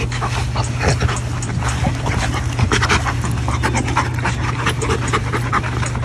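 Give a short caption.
Giant Schnauzers panting rapidly.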